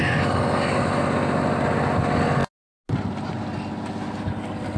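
An engine aboard a fishing boat running steadily with a low, even hum. It cuts out abruptly for about half a second in the middle and comes back a little quieter.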